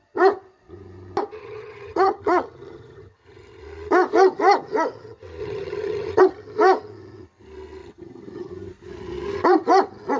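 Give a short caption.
Chained Tibetan mastiff barking in repeated bursts, two to four quick barks at a time with short pauses between.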